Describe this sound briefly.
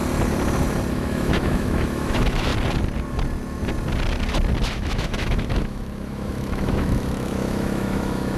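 ATV engine running steadily while riding along a snowy trail.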